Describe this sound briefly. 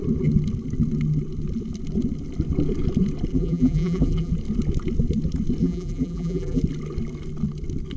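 Muffled underwater sound of bubbling and gurgling water, with a low hum beneath it.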